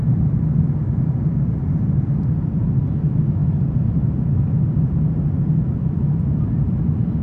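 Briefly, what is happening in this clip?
Airliner cabin noise inside a Boeing 787-9 in flight: a steady low drone and rush of air and its two GEnx-1B engines.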